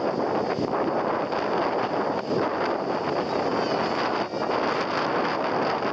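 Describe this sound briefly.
Wind buffeting the microphone over the steady wash of breaking surf in shallow sea water.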